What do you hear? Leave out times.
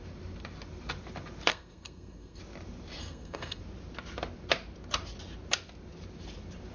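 Sharp plastic clicks and snaps of a Lenovo ThinkPad T430s battery being pressed into its bay on the laptop's underside and latched in place.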